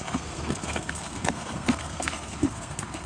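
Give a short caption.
A horse's hooves thudding on the sand of a dressage arena in an uneven series of soft knocks, over a steady low rumble.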